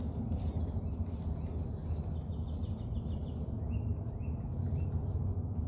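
Birds chirping and calling: short high notes, a quick run of repeated chirps a couple of seconds in, then a few more calls. Underneath is a steady low rumble of breeze on the microphone.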